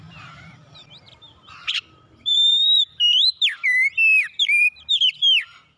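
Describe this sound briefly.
Oriental magpie-robin (kacer) singing.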